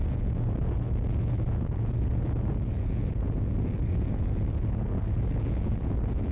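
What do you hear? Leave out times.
Strong wind buffeting the microphone of a wing-mounted camera on a Multiplex Blizzard RC plane in fast flight, with the electric motor and propeller running underneath.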